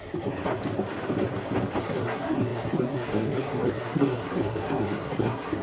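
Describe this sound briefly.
Siemens Siwamat IQ front-loading washing machine turning its drum: the motor hums with a steady tone over the noise of the laundry tumbling.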